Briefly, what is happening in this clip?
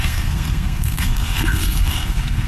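Young kai-lan (Chinese kale) shoots being snapped off by hand.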